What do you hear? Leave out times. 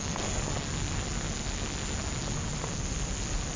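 A steady high-pitched buzz from an unseen creature in the desert scrub, which the hiker hopes is not a rattlesnake.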